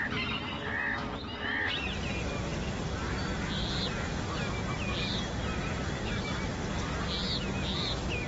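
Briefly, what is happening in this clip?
Geese honking.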